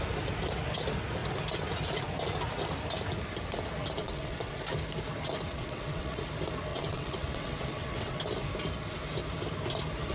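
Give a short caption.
Gas stove burner running steadily with a low rumble, with frequent quick metal clinks and clatter of cooking utensils on pans.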